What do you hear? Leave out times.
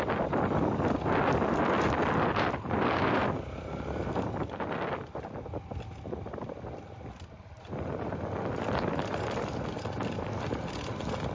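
Motorcycle running over a rough dirt track.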